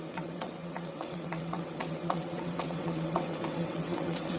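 Hot oil sizzling in a stainless steel pan with mustard seeds popping in scattered sharp crackles as urad dal fries for a tempering, while a wooden spatula stirs, over a steady low hum.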